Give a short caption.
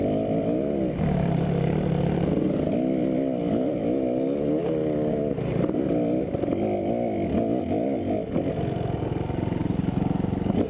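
Dirt bike engine heard close up from the bike itself, revving up and down again and again with the throttle as it rides a rocky trail. Loose rock clatters under the tyres.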